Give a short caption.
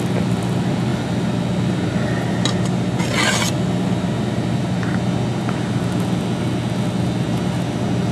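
Steady low hum throughout.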